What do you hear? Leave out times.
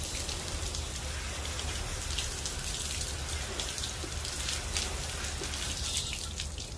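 Garden hose spray nozzle spraying water against a van's sheet-metal side and window, with an uneven hiss and spatter of water on the panel. It is a water test for leaks around a newly installed bunk window.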